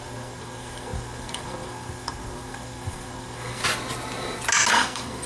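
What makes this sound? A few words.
hand tools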